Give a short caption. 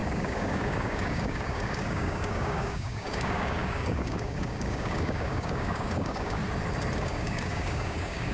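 Mountain bike rolling fast down a packed-dirt trail: steady wind buffeting the microphone over the hum and rattle of tyres on dirt.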